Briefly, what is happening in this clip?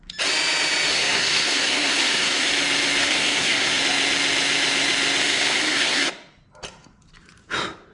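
Cordless drill turning a spot-weld drill bit into the tack weld on the exhaust baffle's retaining bolt, cutting the weld so the baffle can come out.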